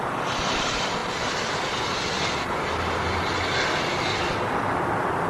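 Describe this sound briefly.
Steady outdoor background noise: a continuous, even hiss and rumble of distant engines.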